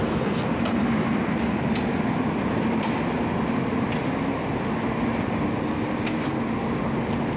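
Steady urban background noise: distant road traffic and a low steady hum, with scattered faint clicks.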